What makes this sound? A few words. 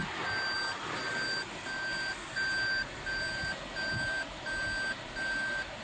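reverse beeper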